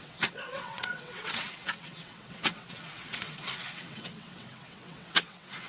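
A metal digging blade chopping into dry, crumbly soil to open a crab burrow: three sharp strikes a couple of seconds apart, with scraping and crumbling of earth between them.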